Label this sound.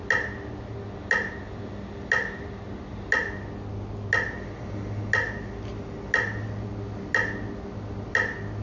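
metronome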